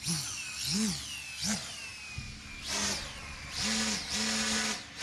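Electric motor and propeller of an Explorer BF F5J electric glider run in short bursts, each with a rushing whoosh of the propeller: three quick blips that rise and fall in pitch, then three longer half-second pulses held at a steady pitch, the last a little higher.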